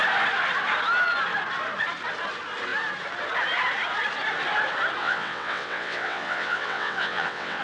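Studio audience laughing, a long, sustained wave of laughter from many people that slowly fades toward the end.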